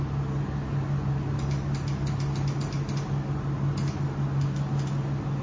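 Steady low hum of an LCD laser repair machine, with runs of quick, light clicks, several a second, coming in bursts about one and a half seconds in and again near the end.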